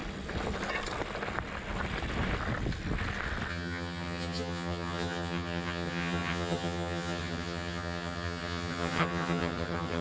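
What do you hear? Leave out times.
Wind buffeting the microphone of a camera on a moving rider, over a steady low rumble of tyres on a rough, rutted dirt trail. The level swells and eases as the ride goes on.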